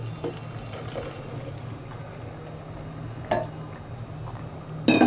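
Hot water pouring from a saucepan into a plastic blender jar of grated coconut, a steady splashing fill. A sharp tap comes about three and a half seconds in, and a louder knock near the end.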